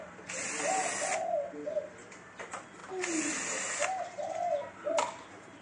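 Cordless drill/driver run twice in short bursts of about a second each, backing screws out of a copier's sheet-metal panel, with a sharp click near the end. Pigeons cooing repeatedly in the background.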